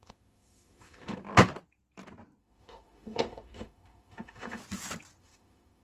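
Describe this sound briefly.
Plastic clicks and knocks from a Numatic WV370 vacuum cleaner being taken apart by hand with the motor off.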